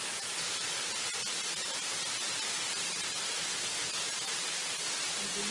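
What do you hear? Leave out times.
Small waterfall splashing onto rocks: a steady rush of falling water that does not change.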